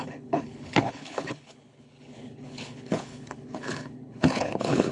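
Handling noise close to the microphone: a run of sharp knocks and taps, then a short burst of scuffing and rustling near the end, over a faint steady hum.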